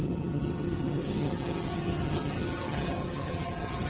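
SAB Goblin 570 electric RC helicopter flying overhead: a steady motor and rotor whine that steps up slightly in pitch about two and a half seconds in, over a rough low rumble.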